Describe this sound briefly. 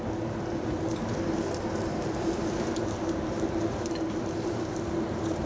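Syrniki (cottage-cheese pancakes) sizzling steadily in a pan with a little oil over low heat, with small crackles.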